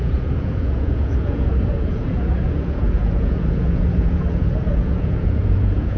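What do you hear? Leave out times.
Steady low rumble of city traffic and street ambience.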